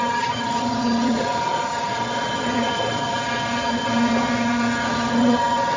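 CNC router running: a steady whine of several held tones, with a lower hum that switches on and off every second or so. A sharp click near the end.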